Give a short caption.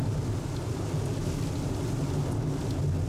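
A car driving on a wet road in the rain, heard from inside the cabin: a steady low road rumble under the hiss of rain and wet tyres.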